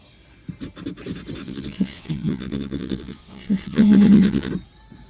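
A round scratcher token rubbed fast back and forth across a scratchcard, scraping off the coating in quick rapid strokes, starting about a second in and stopping near the end. A short hummed voice sound comes about four seconds in.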